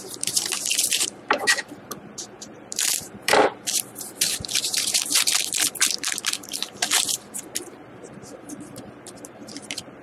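Foil trading-card pack crinkling and being torn open by hand, with one sharp crack about three and a half seconds in. Near the end it settles to a few faint ticks as the cards are handled.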